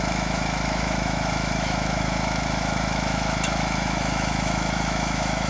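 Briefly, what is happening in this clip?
Riding lawn tractor's small engine running steadily, with no change in speed.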